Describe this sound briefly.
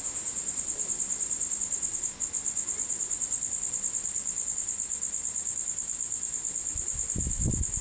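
A cricket trilling steadily in one high-pitched, rapidly pulsing tone.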